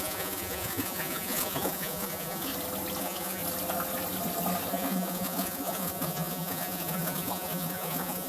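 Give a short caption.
Water running steadily from a hose over a wet dog's coat and splashing down into a plastic tub.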